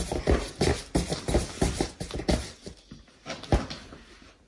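A dog's quick, irregular clicking and tapping, about four a second, thinning out about three seconds in, with one louder knock just before the fourth second.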